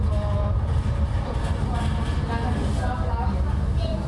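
Steady low rumble inside a moving aerial tramway cabin, the 150-person Gangloff cabin of a large reversible cable car, with indistinct passenger voices over it.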